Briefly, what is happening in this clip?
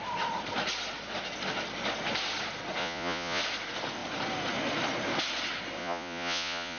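Narrow-gauge Mallet steam locomotive working a train.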